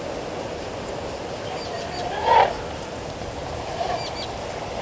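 A single short honking animal call about halfway through, rising in pitch and ending in a brief loud peak, over faint high bird chirps.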